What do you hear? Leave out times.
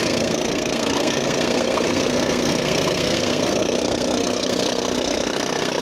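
Boat's outboard motor running steadily over water and wind hiss.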